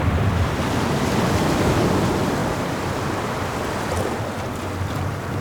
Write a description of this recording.
This is an experiment using 2 x Beyer Lavaliers, 1 Hydrophone and 1 contact mic on a half submerged rock. Recorded on a MixPre 3.